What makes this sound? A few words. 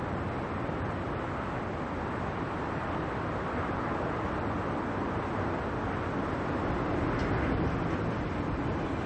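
traffic noise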